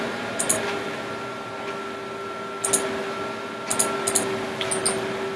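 Computer mouse buttons clicking, single clicks and quick pairs scattered every second or so, over a faint steady hum.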